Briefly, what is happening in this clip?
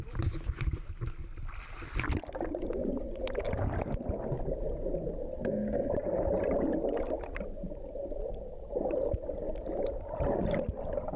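Water heard through a camera held under the surface: muffled rushing and gurgling with scattered clicks and knocks.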